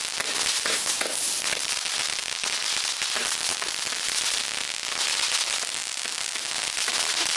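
Fireworks firing in a continuous barrage: a dense crackling, fizzing hiss peppered with many sharp cracks as spark-trailing comets shoot up.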